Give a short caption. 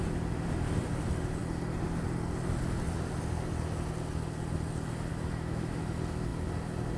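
Honda Pop 110i's small single-cylinder four-stroke engine running steadily while riding, with wind and road noise.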